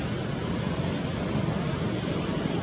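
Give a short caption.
Steady rushing background noise with a low rumble underneath, even in level throughout, with no distinct calls, knocks or other events standing out.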